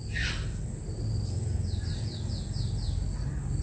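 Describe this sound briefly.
Small birds chirping.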